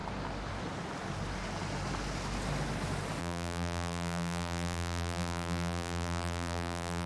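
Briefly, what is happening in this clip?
Triple Yamaha outboard motors on a center-console police boat running as it passes close by: a steady low engine hum, shifting pitch a little, over water and wind noise.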